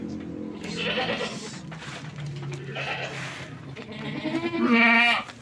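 Goats bleating: several separate calls, the loudest and longest about five seconds in.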